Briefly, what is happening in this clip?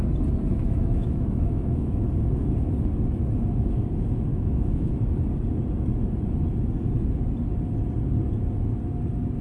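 Boeing 787-9 GEnx-1B engines heard from inside the cabin during the take-off run: a loud, steady rumble.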